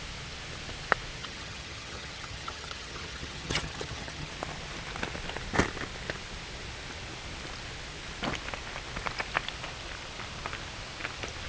walk down the seasonal dry spring bed
Poljčane, Slovenia, July 2014